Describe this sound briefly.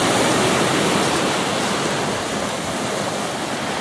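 Ocean waves breaking and washing up onto a pebble-and-sand beach.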